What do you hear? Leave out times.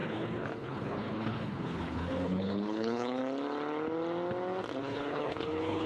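Several performance cars accelerating hard away one after another, each engine's pitch climbing through the gears and dropping back at every shift.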